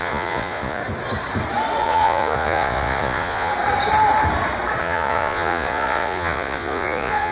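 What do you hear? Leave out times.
A basketball being dribbled on a hardwood gym floor, bouncing repeatedly, amid game play. Spectators' voices and shouts fill the gym throughout.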